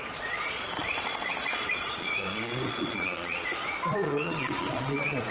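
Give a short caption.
Tropical rainforest ambience: a steady high-pitched insect drone under many short, quickly repeated chirping calls from small animals.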